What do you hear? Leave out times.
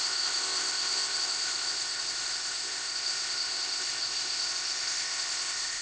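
DeWalt cordless drill running steadily, drilling a hole down into a small wooden block, with an even whine.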